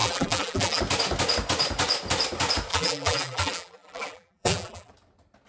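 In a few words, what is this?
toy blaster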